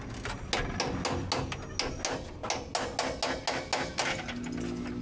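Rapid hammering on the sheet-steel body of a Maruti Omni van, sharp metal blows at about five a second, easing off near the end.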